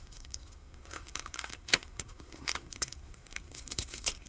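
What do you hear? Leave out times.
Fingertips peeling the shell off a brown boiled egg: a dense run of irregular small crackles and snaps as the shell breaks away, with the papery tearing of the shell membrane.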